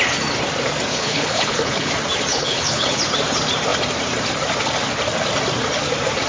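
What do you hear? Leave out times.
Heavy rain falling steadily on the water and grass, a constant even hiss, with a few faint bird chirps.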